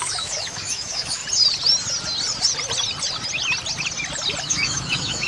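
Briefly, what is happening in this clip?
Many white-eyes (pleci) chirping and twittering together in a dense, overlapping chorus of quick high notes, over the steady sound of trickling water.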